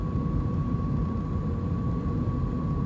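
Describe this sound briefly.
Cabin noise of an Airbus A320 on final approach with its flaps extended, heard from a window seat over the wing: a steady rush of airflow and its CFM56-5A engines, with a steady high whine running through it.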